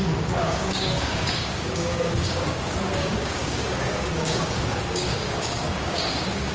Maribor, Zitna ulica - rain tunnel resonance
strange metallic effects as the falling rain resonates in a carport tunnel into a new building's countryard
Maribor, Slovenia